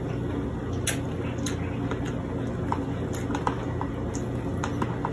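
Scattered small clicks and taps of a metal spoon against a plastic container as cereal and milk are stirred and scooped, with soft chewing sounds, over a low steady hum.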